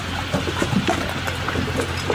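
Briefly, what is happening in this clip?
Machete chopping open a green coconut on a wooden cutting board: a series of sharp knocks.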